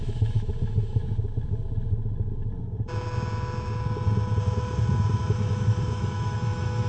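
Edited, EQ'd found-sound collage: a dense, steady low rumble with a few steady tones over it. About two and a half seconds in, an abrupt cut brings in a brighter, hissier layer with clearer tones.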